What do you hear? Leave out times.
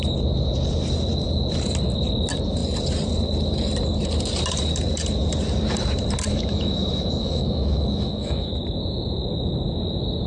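Insects trilling steadily on one high pitch, with scattered light clicks and rustles in between.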